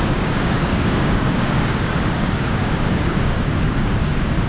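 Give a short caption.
Wind blowing on the microphone over the steady noise of ocean surf breaking on the shore.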